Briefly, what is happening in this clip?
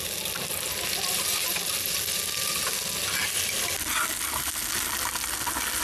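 An oats chilla frying in oil in a nonstick pan, with a steady sizzle throughout.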